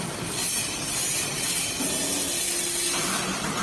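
SBJ-360 hydraulic scrap-metal briquetting press running: a steady machine hum and hiss from its hydraulic power unit, with the tone shifting about two seconds in and again near three seconds as the press moves through its cycle.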